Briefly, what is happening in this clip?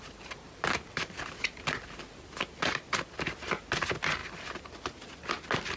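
A deck of oracle cards being shuffled and handled by hand: an irregular run of dry clicks and slaps of card on card.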